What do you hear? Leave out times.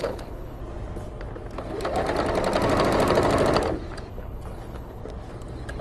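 White Singer electric sewing machine stitching a straight seam through layers of fabric, in two runs of rapid, even needle strokes.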